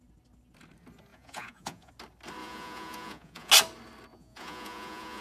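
Epson inkjet printer powering up with its print-head carriage blocked by a jammed pin: a few mechanical clicks, then the carriage motor runs in two stretches of about a second each with a loud sharp knock between them, the scratching sound of the jammed carriage that ends in error 0xEA.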